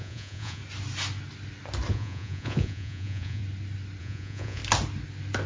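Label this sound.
spatula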